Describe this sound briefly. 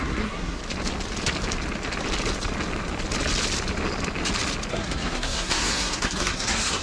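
Mountain bike riding fast down a wet dirt trail: steady wind buffeting on the GoPro's microphone and tyres rolling on the dirt, with constant rattling and clicking from the bike over rough ground and now and then a louder hiss.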